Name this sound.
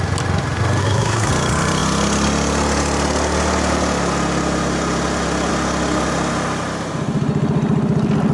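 boat engine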